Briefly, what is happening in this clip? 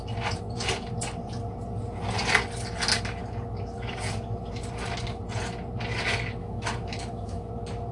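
A utensil stirring and scraping in a dog's food bowl, mixing dry kibble with soft food and chopped hard-boiled egg, with quick clicks and rattles.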